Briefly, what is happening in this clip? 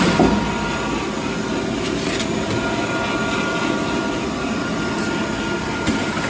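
Bizerba GLS metal detector's conveyor running with a steady mechanical hum.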